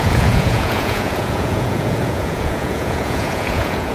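Ocean surf breaking and washing ashore, a steady rushing wash with a low rumble of wind on the microphone.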